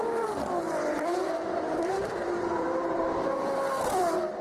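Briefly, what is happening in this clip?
Ferrari 599 XX track cars' V12 engines running hard on a circuit, the pitch climbing under acceleration and dropping at each gear change or lift.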